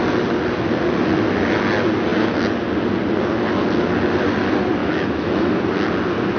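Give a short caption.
Several motocross bikes riding a supercross track at once, their engines blending into one steady drone.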